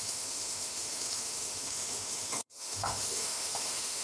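Chicken tikka skewers sizzling steadily in hot oil in a non-stick pan as green marinade paste is spooned over them. The sizzle cuts out for a moment about two-thirds of the way through, then carries on.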